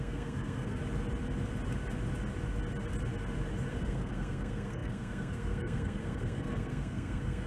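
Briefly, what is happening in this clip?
Cabin noise of a Boeing 737-700 on final approach: its CFM56-7B jet engines and the airflow give a steady, loud rumble with a droning hum running through it.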